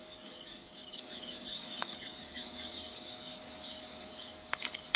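Crickets chirring steadily and faintly, with a few sharp clicks near the end.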